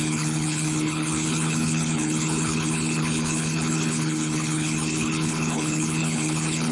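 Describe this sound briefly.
Small motorcycle engine held at steady high revs in a stationary burnout, with the rear tyre spinning and scrubbing on the asphalt.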